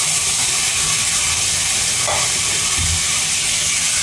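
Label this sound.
sizzling milk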